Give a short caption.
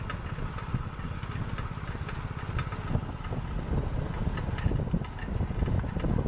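Small motorcycle engine running steadily while towing a metal-framed cart, with frequent short rattles. The engine is fed with gas through a homemade water trap and air filters.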